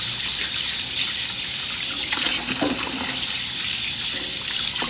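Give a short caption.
Kitchen tap running into a stainless steel sink while pork ribs are rubbed clean under the stream in a metal colander, with a few light knocks.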